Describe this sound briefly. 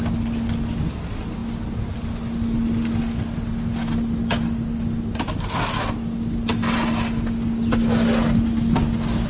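Low steady rumble of city traffic and wind.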